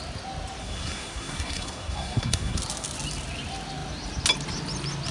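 Soil being handled and pressed in by hand around the base of a potted plant, soft scraping and crumbling, with a couple of sharp clicks about four and a half seconds in.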